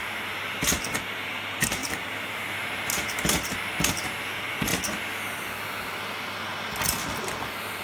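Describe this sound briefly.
Canister vacuum cleaner running steadily on carpet.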